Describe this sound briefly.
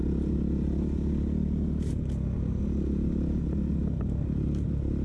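Honda CRF450L's single-cylinder four-stroke engine running under way on a trail ride, the revs rising and falling repeatedly as the rider works the throttle.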